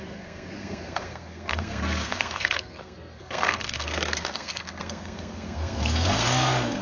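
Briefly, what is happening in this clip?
A car engine revving up and back down several times.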